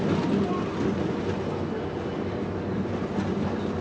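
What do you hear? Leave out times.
City bus driving along, heard from inside the cabin: a steady engine drone with road and rolling noise.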